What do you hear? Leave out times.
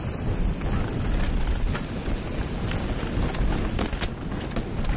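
Wind buffeting the microphone and a mountain bike's tyres rolling over a loose dirt trail at speed, a steady low rumble.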